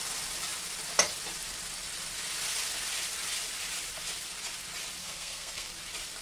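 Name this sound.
frying pan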